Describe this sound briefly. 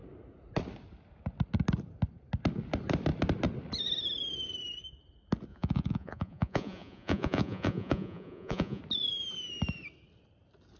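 Fireworks display: a rapid, continuous run of bangs and crackling from aerial bursts.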